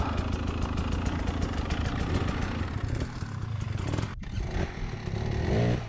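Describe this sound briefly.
Single-cylinder two-stroke engine of a 2024 Husqvarna TE300 TBI dirt bike being ridden on trail, its pitch rising and falling repeatedly as the throttle is worked.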